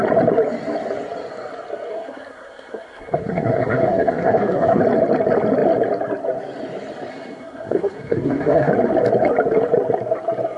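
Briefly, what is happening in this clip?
Scuba diver breathing through a regulator underwater.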